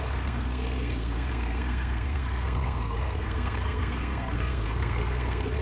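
Caterpillar tracked excavator's diesel engine running steadily and low-pitched as the machine tracks away.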